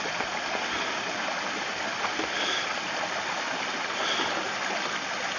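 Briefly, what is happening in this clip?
Small waterfall spilling between boulders into a rocky brook: a steady rush of falling water that makes quite a lot of noise.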